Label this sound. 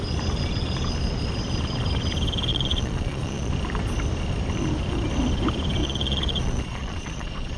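cricket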